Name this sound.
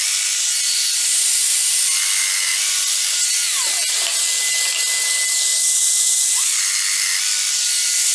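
domino joiner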